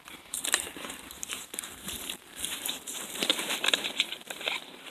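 Loose dry dirt and rock fragments crunching, crackling and scraping in an irregular run of small clicks, busiest about a second in and again from about three to five seconds in.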